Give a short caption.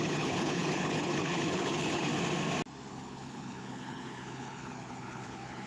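JCB backhoe loader's diesel engine working under load while the machine digs, loud and dense.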